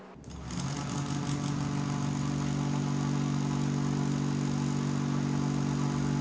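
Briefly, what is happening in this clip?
Small 12-volt brushed DC motor from a DVD drive spinning a two-blade plastic propeller.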